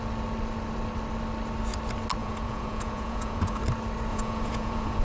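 Steady electrical hum with a few faint ticks, broken by one sharp computer click about two seconds in as the presentation slide is changed.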